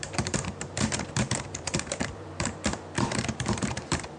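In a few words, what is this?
keyboard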